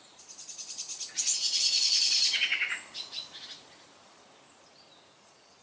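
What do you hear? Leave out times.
Garden birds calling and chirping in high, scattered notes.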